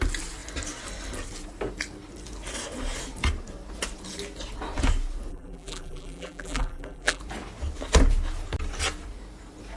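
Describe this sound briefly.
Close-up eating sounds: a bare hand squelching and mixing rice with curry gravy on a metal tray, alongside wet chewing and mouth smacks. These come as many short, irregular clicks and smacks.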